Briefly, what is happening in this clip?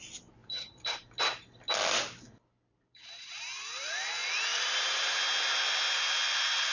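A few sharp clicks as the cordless drill's chuck is tightened on the mechanical pencil.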